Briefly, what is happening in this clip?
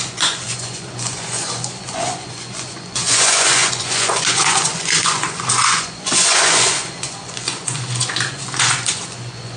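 Hands squeezing and crumbling packed baking soda egg shapes and loose baking soda powder.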